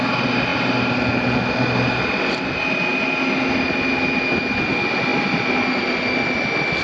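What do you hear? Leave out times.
BMW K1600 GTL touring motorcycle with its inline-six engine, riding along: a steady mix of wind, road and engine noise. A thin high whine runs through it, sinking slowly in pitch.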